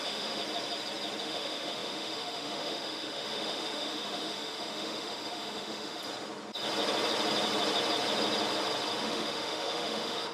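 Boxford lathe running with a parting-off tool cutting a groove in a spinning round bar: a steady machine hum under a high-pitched whine from the cut. The cutting gets louder about six and a half seconds in, and the high whine stops shortly before the end.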